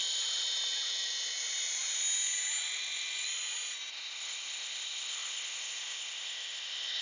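Radio-controlled helicopter's motor and rotor running with a steady high whine. It dips briefly about halfway through, then picks back up.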